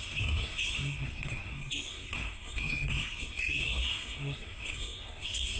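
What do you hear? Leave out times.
Basketball bouncing on a hard gym court during play: a string of irregular thuds and sharp knocks in an echoing sports hall.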